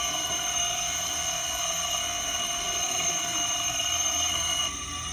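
Inverter-fed induction motor running a rotating autotune, giving a steady high-pitched electrical whine made of several pitched tones from the drive's switching. The whine drops slightly and changes tone about four and a half seconds in.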